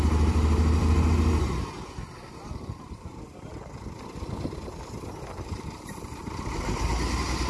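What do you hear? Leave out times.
Heavy diesel dump truck engine revving hard in several long pulls, its pitch rising and falling.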